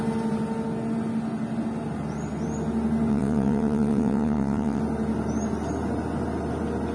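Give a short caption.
Komatsu PC200 hydraulic excavator's diesel engine running under load with a steady hum that grows stronger for stretches as it digs and swings. A few sharp knocks of the bucket on rock.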